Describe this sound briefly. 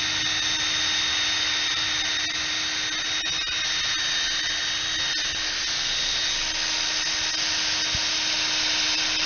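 A few knocks of handling.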